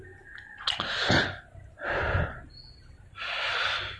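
A man breathing audibly close to the microphone: three breaths, the first starting with a small click and the last the longest.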